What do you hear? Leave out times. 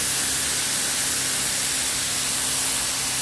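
SATAjet 5000 RP spray gun with a 1.3 nozzle spraying paint.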